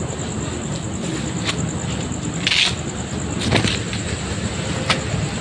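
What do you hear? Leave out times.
Steady low rumble of road traffic on a nearby road.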